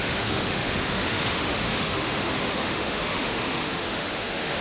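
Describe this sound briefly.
Ocean surf: small waves breaking and foamy water washing up over the sand close by. It swells and eases in surges.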